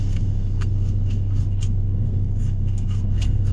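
Steady low hum of a car idling, heard from inside the cabin, with small scattered clicks of biting and chewing food close to the microphone.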